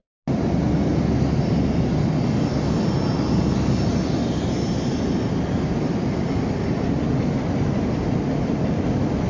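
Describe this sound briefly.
Steady machinery noise from a running potato chip production line.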